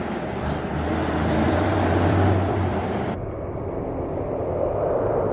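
Heavy Hayes dump truck's diesel engine running as the truck pulls away, a steady low hum with the sound of its tyres on gravel. About three seconds in, the sound cuts abruptly to duller, more distant road and engine noise.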